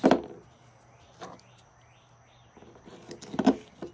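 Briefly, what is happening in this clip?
Hand tools and small parts being picked up and set down on a workbench during carburetor reassembly: a few sharp knocks and clatters.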